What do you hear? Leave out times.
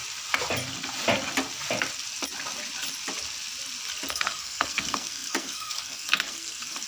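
Curry simmering and sizzling in an aluminium pressure cooker while a spoon stirs it.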